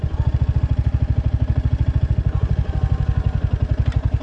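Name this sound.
motorcycle engine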